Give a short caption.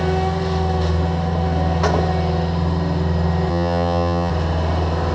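Diesel engines of a Cat 305.5E2 mini excavator and a Cat 289D compact track loader running steadily.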